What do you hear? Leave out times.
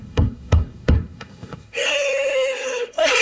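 A girl's exaggerated fake crying.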